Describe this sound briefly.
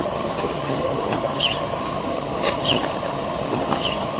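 Insects trilling steadily.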